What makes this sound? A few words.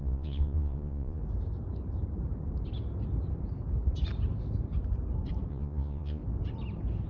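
crow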